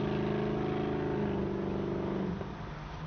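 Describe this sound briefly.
Sports car engines at full throttle.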